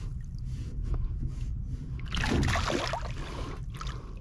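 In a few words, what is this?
water splash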